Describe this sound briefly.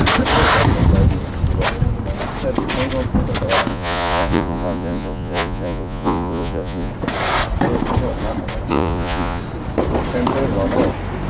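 Tennis play: sharp pops of a tennis ball struck by rackets and bouncing on the court, with footsteps and voices around the court.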